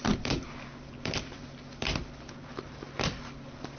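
Hard plastic trading-card holders clacking against each other as a stack of cased cards is flipped through by hand: about five sharp clicks at uneven intervals.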